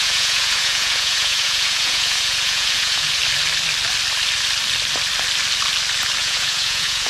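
Fish frying in hot oil: a steady sizzle with a few faint pops.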